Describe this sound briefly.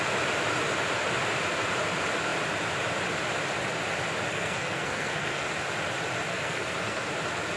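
Steady, even rushing noise with no distinct tones or rhythm.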